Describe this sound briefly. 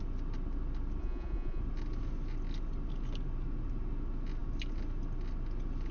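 Steady low rumble of a running car heard inside its cabin, with faint clicks of someone chewing chicken wings.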